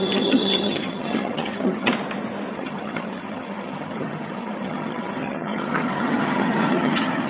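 Scattered light clicks and clinks of small parts being handled as a TV power supply board is fitted back into place, over a steady low hum.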